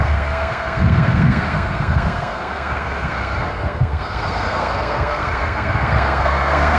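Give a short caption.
Guy Wulfrunian double-decker bus's diesel engine driving past under power, growing louder, easing off.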